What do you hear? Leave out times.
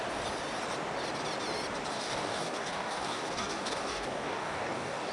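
RC rock crawler's motor and gears whirring in spurts as it climbs a steep rock.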